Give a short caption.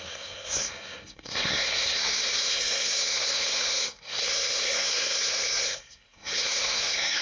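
Radio-controlled mud truck's motor and gears whining under changing throttle as it churns through mud, the pitch rising and falling.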